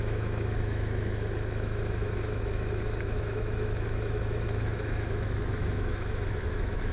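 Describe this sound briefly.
Yamaha Serow 250's single-cylinder four-stroke engine running steadily with an even, unchanging note.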